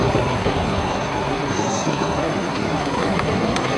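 Steady motor-vehicle noise with a few faint ticks.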